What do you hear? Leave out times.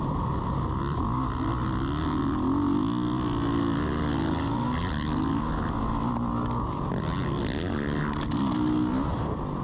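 Motocross dirt bike engine, heard from the bike being ridden, revving up and down again and again as the rider accelerates, shifts and backs off around the track.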